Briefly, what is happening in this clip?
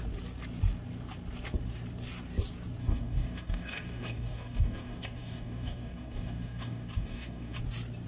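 Hands in plastic gloves mixing and kneading pizza dough in a glass bowl: irregular soft squishes, slaps and taps of dough and hands against the glass, over a steady low hum.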